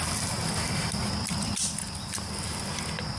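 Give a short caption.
Handling and fastening a load-bearing vest.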